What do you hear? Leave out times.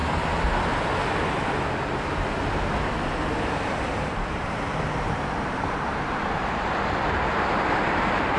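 Road traffic: cars driving past on a street, their tyre and engine noise swelling as each goes by.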